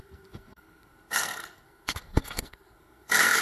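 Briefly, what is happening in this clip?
Metal handling taps and clanks.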